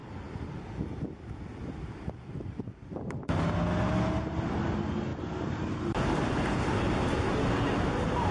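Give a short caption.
Road traffic on a busy multi-lane street: passing cars' engines and tyres, with some wind on the microphone.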